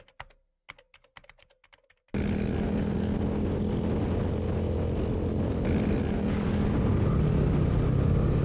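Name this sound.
motorcycle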